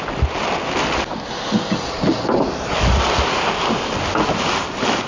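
Wind and sea noise on the deck of a sailboat rolling in choppy waves, with the slack spinnaker bouncing and luffing. Two sharp knocks come about two and a half and four and a half seconds in.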